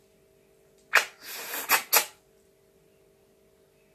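Close-up eating noises while eating steamed fish by hand: a loud sharp smack about a second in, a short hiss, then two more sharp smacks, all within about a second. A faint steady hum runs underneath.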